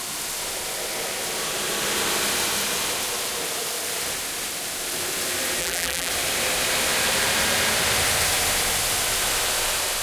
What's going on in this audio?
spooky leaves and wind
Creepy sound of leaves rustling in the wind. processed to be unnatural sounding
blowing, branches, breeze, forest, gale, gust, howl, leaf, leaves, nature, rustle, rustling, spooky, storm, tree, trees, wind, windy